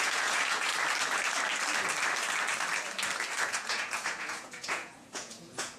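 Audience applauding, the clapping thinning out over the last few seconds until only a few scattered claps are left.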